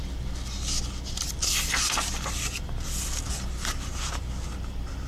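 Paperback picture-book page being turned by hand: paper rustling and scraping, with one sharp crisp snap of the page about two seconds in.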